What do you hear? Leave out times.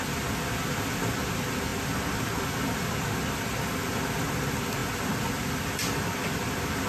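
Vegetables deep-frying in a commercial fryer: the oil gives a steady bubbling sizzle, over a faint steady mechanical drone.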